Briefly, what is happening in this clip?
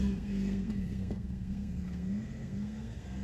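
Three-cylinder petrol engine of a Tata Altroz running, just fitted with NGK iridium spark plugs.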